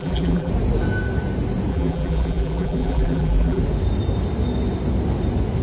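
Singapore MRT metro train arriving along the platform behind glass screen doors: a steady low rumble with a high, steady whine that starts about half a second in.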